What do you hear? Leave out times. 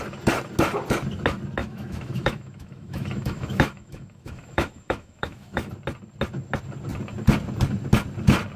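Stone pestle pounding in a stone mortar, crushing peanuts into a yellow spice paste.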